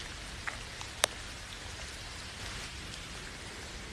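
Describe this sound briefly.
Steady rain falling, an even hiss of drops, with several single louder drops ticking sharply now and then.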